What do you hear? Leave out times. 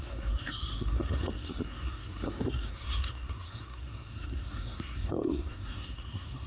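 Steady drone of insects at a few high pitches throughout, over a low rumble, with scattered soft clicks and a few louder knocks.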